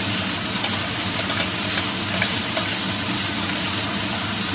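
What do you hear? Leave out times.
Rice frying in a nonstick frying pan, a steady sizzle throughout.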